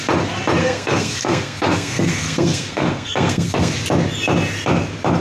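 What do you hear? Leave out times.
Meat cleaver chopping goat ribs on a round wooden chopping block.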